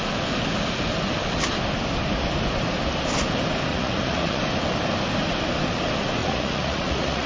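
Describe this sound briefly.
Niagara's Horseshoe Falls pouring, a steady, unbroken rush of falling water heard from the overlook above.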